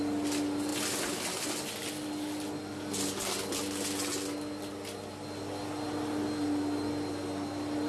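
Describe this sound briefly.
Bissell CleanView upright vacuum running on carpet with a steady motor hum.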